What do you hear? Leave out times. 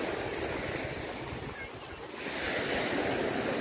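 Sea waves washing onto a sandy beach.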